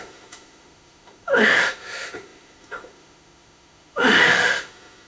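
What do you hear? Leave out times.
A man's heavy breaths in rhythm with the reps of a heavy barbell bench press.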